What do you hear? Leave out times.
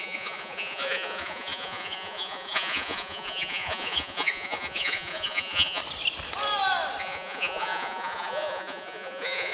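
Badminton doubles play in a large sports hall.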